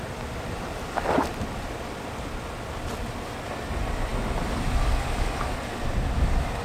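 Low rumble of a Chevrolet Silverado ZR2 pickup moving slowly over an off-road rock trail, with a brief crunch about a second in. The rumble grows louder in the second half.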